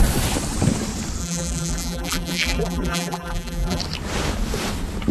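Wind buffeting the microphone with a low rumble, with a few small clicks and knocks, the sharpest about two seconds in.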